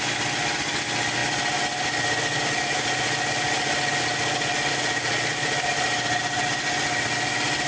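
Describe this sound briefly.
Air compressor running steadily, a continuous motor hum with a low pulsing underneath.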